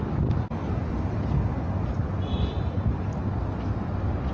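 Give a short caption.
Gusty wind buffeting the microphone, over a steady background of city street traffic.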